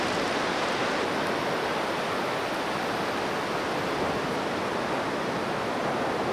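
Steady, even wash of surf breaking and running up a sandy beach.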